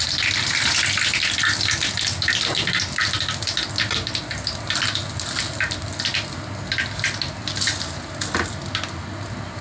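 Hot cooking oil sizzling and crackling in a frying pan, the crackles thinning out and growing fainter.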